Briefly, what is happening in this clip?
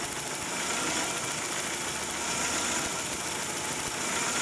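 Dodge Neon four-cylinder engine idling while cylinder two's spark is shorted to ground through a test light in a cylinder drop test. The idle speed changes a lot, the sign that cylinder two is contributing well, unlike the misfiring cylinder one.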